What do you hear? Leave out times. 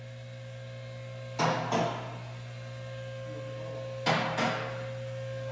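Car lift's electric hydraulic pump motor humming steadily as it raises a car, slowly growing louder.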